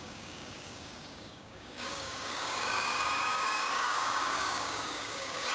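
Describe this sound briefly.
Cordless drill boring into a fiberglass widebody fender.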